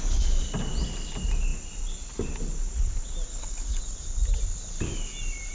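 Steady high-pitched drone of summer insects, over a low rumble. A few short bird chirps come near the start and again about four and a half seconds in.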